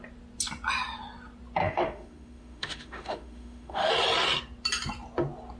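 Tableware clatter: two sharp knocks about one and a half seconds in, then lighter clinks of a metal spoon against a ceramic bowl, with a couple of breathy bursts, the longer one about three and a half seconds in.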